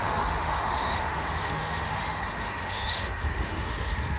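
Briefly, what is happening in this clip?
Eurasian coot chicks calling with many short, high, thin peeps.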